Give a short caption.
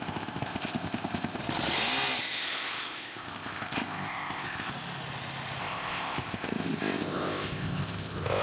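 Quad and dirt bike engines running and revving, rising and falling in pitch, with a voice over them.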